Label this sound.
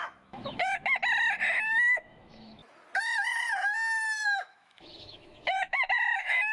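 rooster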